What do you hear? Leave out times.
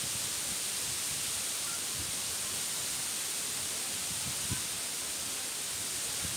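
Mumlava waterfall pouring over rock ledges into its pool: a steady rush of falling water.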